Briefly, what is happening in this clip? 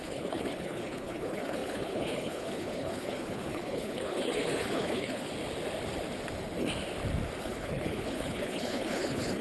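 Seawater washing and splashing over shoreline rocks.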